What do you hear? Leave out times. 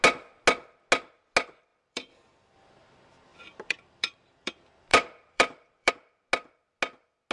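Hand hammer striking a bar of 1/2-inch rebar on a small steel anvil while forging a pair of tongs.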